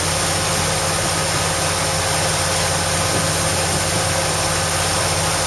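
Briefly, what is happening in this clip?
Motor cruiser's engine running steadily under way, a constant drone under the rush of wind and water.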